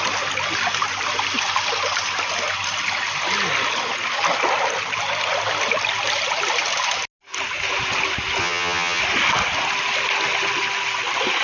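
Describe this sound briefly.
River water flowing past, a steady rushing and trickling.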